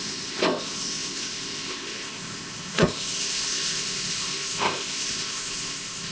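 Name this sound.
deep fryer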